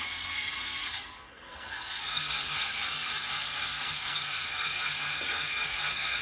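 Lego Technic crawler crane's electric Control+ motor and gear train driving its tracks, a steady geared whine. It stops briefly about one and a half seconds in and starts again as the crane changes direction.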